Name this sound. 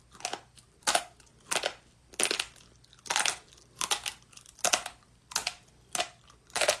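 crunching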